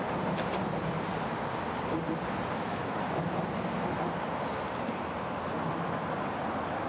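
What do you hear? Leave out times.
Steady road traffic noise.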